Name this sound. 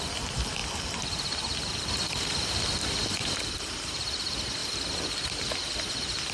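insects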